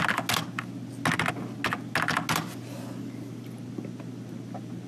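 Typing on a computer keyboard: quick bursts of key clicks for about the first two and a half seconds, then only a few faint ticks.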